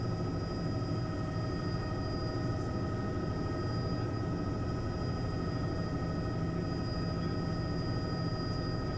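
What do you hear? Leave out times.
Tour helicopter running, heard from on board: a steady engine-and-rotor rumble with a constant high whine over it.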